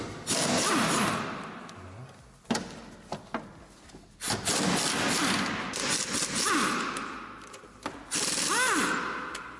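Pneumatic impact wrench hammering bolts loose from an engine mount, in four bursts that each start sharply and fade over two to three seconds, the pitch sliding up and down as it spins.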